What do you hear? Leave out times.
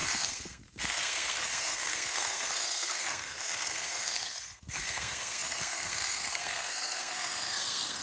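Saker Mini 4-inch cordless electric chainsaw cutting through the stems of a small tree, run in several bursts with brief stops between. Its motor whine sags in pitch and recovers as the chain cuts through the wood.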